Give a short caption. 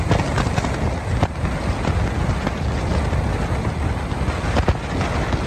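Wind buffeting the microphone: a loud, continuous rumble with dense crackling.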